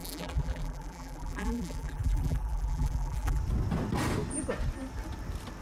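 Coins clinking as they are fed into a Japanese drink vending machine's coin slot, then a louder clatter about three and a half seconds in as the bought drink drops into the dispenser tray.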